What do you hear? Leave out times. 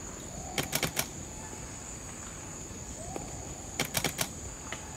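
Camera shutter firing in three quick bursts of four or five clicks each, over a steady high-pitched insect drone.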